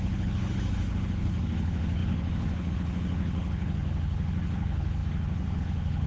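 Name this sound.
motorcycle engine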